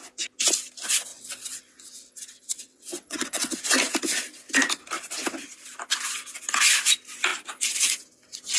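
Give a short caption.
Plastic film and packaging crinkling and rustling as a new smartphone is unboxed, with the protective wrap peeled off the phone and cardboard box parts handled. It comes in irregular bursts with short pauses.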